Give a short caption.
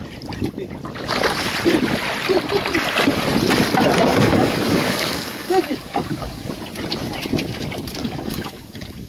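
Wind buffeting the microphone over water sloshing and splashing against a small open boat's hull.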